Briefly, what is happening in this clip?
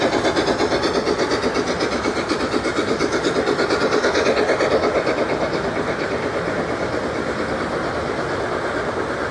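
Model freight train rolling past on layout track.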